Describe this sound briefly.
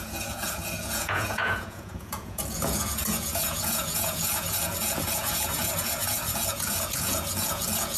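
Wire whisk beating milk and custard mixture in a metal saucepan: a fast, steady clinking and scraping of the wires against the pan, as the custard paste is whisked into the milk little by little.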